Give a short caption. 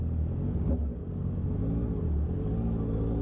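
Honda CB650R's inline-four engine heard from the rider's seat while riding in traffic, its pitch rising and falling over and over as it is revved and eased off through the gears. The throttle body and fuel injectors are freshly cleaned and the spark plugs new iridium ones.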